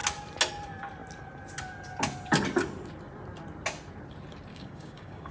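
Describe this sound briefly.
Railway level crossing barriers finishing their descent.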